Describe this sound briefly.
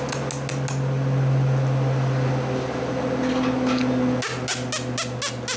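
Two quick runs of sharp clicks over a steady background hum.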